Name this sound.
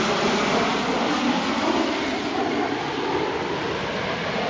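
jet engine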